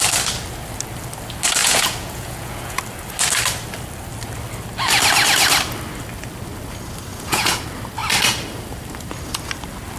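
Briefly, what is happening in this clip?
Airsoft electric rifles firing short full-auto bursts, each a quick rattle of shots. About a dozen bursts come at irregular intervals.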